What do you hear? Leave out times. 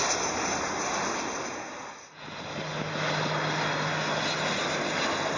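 Jet airliners on final approach passing overhead with a steady broad engine noise. First comes an Embraer regional jet.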